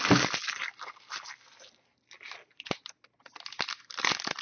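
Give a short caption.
Foil wrappers of Score football trading card packs crinkling and tearing as the packs are ripped open by hand. A dense run of crackling with a few short breaks.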